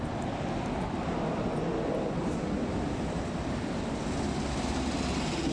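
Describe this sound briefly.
Road traffic noise.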